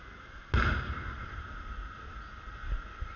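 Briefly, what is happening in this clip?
Aerial fireworks shells bursting.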